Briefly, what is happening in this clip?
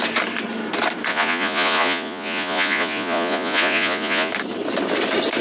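A cardboard box being cut open with a knife: light scratching of the blade through packing tape and cardboard.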